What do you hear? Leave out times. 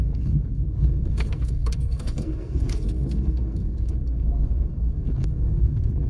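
Car driving over a rough dirt road, heard inside the cabin: a steady low rumble from the engine and tyres, with frequent light rattles and jangles as the car jolts over the bumps.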